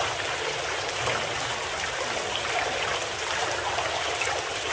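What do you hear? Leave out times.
Steady sound of flowing water like a stream, unchanging throughout, serving as the audible bed of a subliminal audio program.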